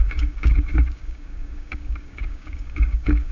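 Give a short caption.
Mountain bike riding over a dirt singletrack, picked up by a bike-mounted GoPro: a steady low rumble of wind and tyres on dirt.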